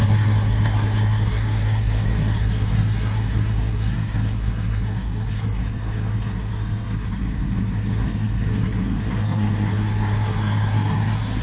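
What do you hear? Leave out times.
Diesel engine of a JCB rubber-tracked micro excavator running steadily, its pitch shifting a little as the machine tracks along and the boom and bucket are worked.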